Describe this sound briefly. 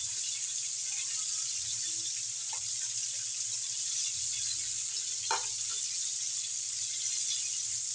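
Breaded chicken pieces deep-frying in hot oil in a wok: a steady sizzle, with a few sharp clicks and pops scattered through it.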